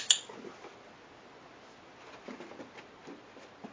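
A dog-training clicker clicks once, a sharp two-part click-clack, marking the dog lying on its side with its head down in the play-dead position. Later come soft scattered taps as the dog moves on the carpet.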